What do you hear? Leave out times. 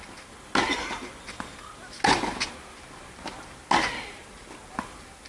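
Tennis rally on clay.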